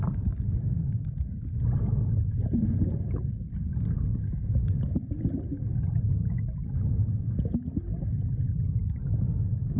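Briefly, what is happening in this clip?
Muffled underwater rumble of sea water moving around a submerged camera, with bubbles and small knocks.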